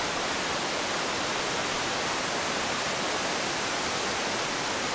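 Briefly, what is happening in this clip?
Waterfall rushing steadily, whitewater pouring over rock in an unbroken hiss.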